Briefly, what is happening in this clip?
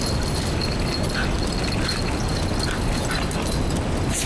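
Shiba Inus scampering about in play on concrete: scattered light clicks and scrapes of claws on the hard ground, over a faint steady high tone.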